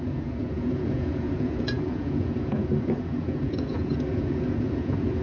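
Metal spoon stirring a wet flour-and-egg-yolk batter in a ceramic plate, clinking lightly against the plate a few times around the middle. A steady low hum runs underneath.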